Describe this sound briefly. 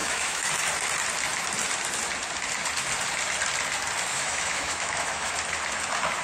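HO-scale model train rolling along the track: a steady hiss of metal wheels on rails with many fine clicks, slowly getting a little quieter.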